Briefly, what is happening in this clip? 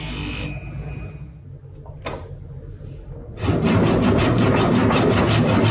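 Hand saw cutting through a painted round wooden rod in steady back-and-forth strokes.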